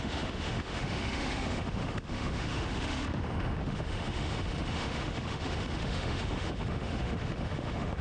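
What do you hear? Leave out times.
KTM 890 Adventure's parallel-twin engine running steadily under way, its note drifting a little in pitch with the throttle, under heavy wind noise on the microphone.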